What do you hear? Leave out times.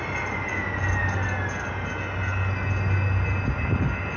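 San Diego Trolley light-rail cars running on electric traction.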